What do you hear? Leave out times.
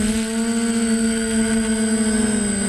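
DJI Flamewheel F450 quadcopter's motors and propellers whirring steadily as it flies, recorded by the camera on board: a steady hum with a faint high whine above it.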